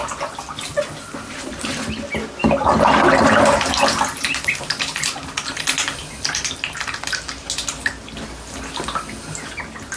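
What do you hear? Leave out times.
Call ducklings paddling and dabbling in a shallow plastic tub of water: irregular small splashes and drips.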